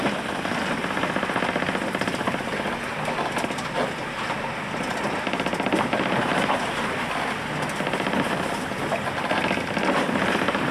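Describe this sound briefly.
Waves rushing and slapping along a Fountaine Pajot Lavezzi 40 catamaran's hull as it punches into heavy seas, heard from inside the forward cabin: a steady rush of water with a few sharp knocks. There is no heavy slamming from under the bridge deck.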